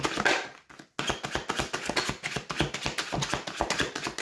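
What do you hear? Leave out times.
A deck of tarot cards being shuffled by hand, a fast run of cards flicking and slapping against each other.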